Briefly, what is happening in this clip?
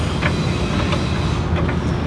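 A jack being pumped up under the truck's front control arm to lift the wheel.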